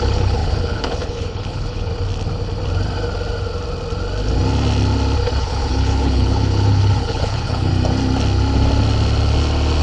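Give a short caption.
Vehicle engine running at low speed, its pitch rising and falling several times as it speeds up and slows, over a heavy low rumble of wind and road noise on the microphone.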